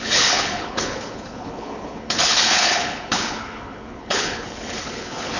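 Three abrupt bursts of hiss, each about a second long and roughly two seconds apart, against workshop background noise.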